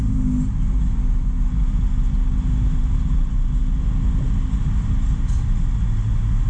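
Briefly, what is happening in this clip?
Truck engine running under way.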